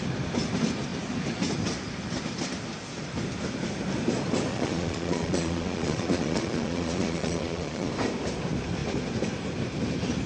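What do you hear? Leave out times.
Kalka–Shimla narrow-gauge toy train running, heard from aboard: a steady rumble and clatter of the wheels on the track.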